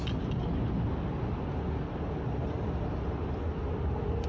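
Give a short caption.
Golf driver striking a ball off the tee.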